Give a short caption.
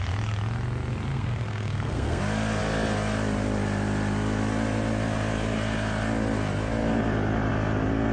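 ATV engine running under load as the quad climbs slowly through snow.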